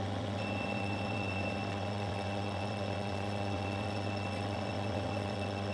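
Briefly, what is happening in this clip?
Steady electrical hum of an old rotary phase converter's transformer and idler motor running on single-phase mains. Three stretches of a high, steady beep from a Fluke two-pole voltage tester come in while its probes are held on the three-phase outputs.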